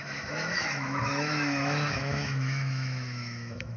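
Historic BMW 02-series rally car's four-cylinder engine running at high revs as the car slides through a gravel corner, with tyre and gravel noise. The engine note holds fairly steady and rises again near the end.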